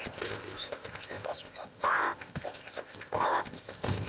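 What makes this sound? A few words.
chicken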